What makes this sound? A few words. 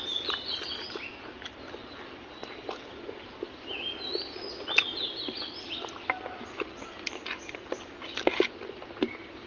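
bird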